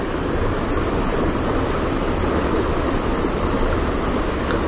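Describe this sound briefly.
Steady rush of fast-flowing river water churning into white water over rocks.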